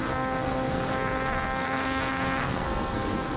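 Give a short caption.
Electric motor and propeller of a ParkZone Stinson Reliant RC plane in flight, heard from a camera mounted on the plane: a steady whine.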